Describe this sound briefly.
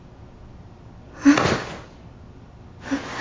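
A young woman's voice gasping and sighing in shock: four short, breathy gasps with hardly any voice in them.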